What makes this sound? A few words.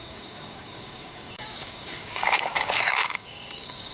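utensils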